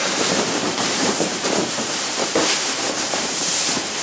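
Fabric of a T-shirt rustling as it is pulled on over the head and tugged straight. It is a continuous soft rustle that swells slightly near the end.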